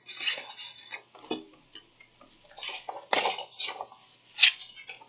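Paper and packaging being handled close by: irregular rustles with several sharp clicks and light knocks, the loudest about four and a half seconds in.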